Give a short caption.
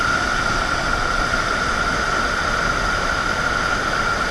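Small waterfall and stream in a rocky gorge, a steady loud rush of falling water.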